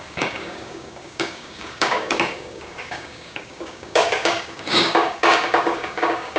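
Scattered small metallic clicks and clinks of a Phillips screwdriver working the positive terminal screw on a motorcycle battery, with a sharper clack about five seconds in.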